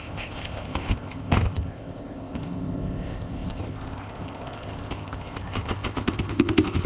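Mountain bike going down a flight of concrete stairs: a rapid run of clattering knocks from tyres and bike over the steps in the second half. Two sharp knocks come a little over half a second in, over a steady rumble of wind on the microphone.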